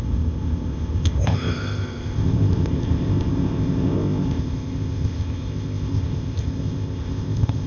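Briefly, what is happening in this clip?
Shinkansen bullet train running at speed, heard inside the passenger cabin as a steady low rumble. A couple of brief clicks stand out.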